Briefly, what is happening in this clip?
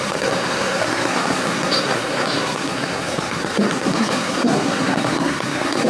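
Steady patter of rain, with scattered irregular knocks and crunches from a long-reach demolition excavator tearing into the concrete-and-brick building.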